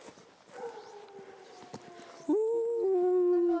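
A dog howling: a faint, slowly falling howl, then a louder, long, steady howl starting about two and a half seconds in and lasting over a second.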